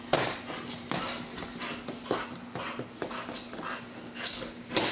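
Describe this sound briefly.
A pit bull worrying a broom head on a hardwood floor: the dog's vocal sounds over a rapid run of knocks and scrapes from the broom and its claws on the floor.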